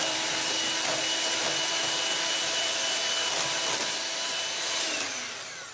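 Electric hand mixer running steadily with its beaters whisking cake batter in a glass bowl, with a steady motor whine. About five seconds in it is switched off and the whine falls away as the motor spins down.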